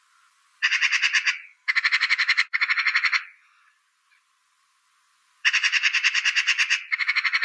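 Eurasian magpie chattering: rapid rattling calls of about ten notes a second, in five bursts, three in the first half and two near the end.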